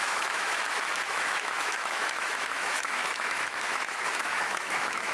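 Audience applause: many hands clapping steadily and densely.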